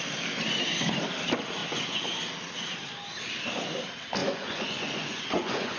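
Radio-controlled monster trucks racing: a steady whine from their motors and drivetrains mixed with tyre noise, and a few sharp thumps as the trucks hit and land off wooden jump ramps.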